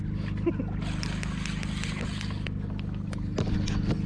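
A fishing boat's engine running with a steady low hum, with scattered sharp clicks and two louder knocks near the end.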